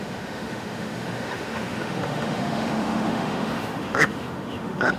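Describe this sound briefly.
Mother duck quacking.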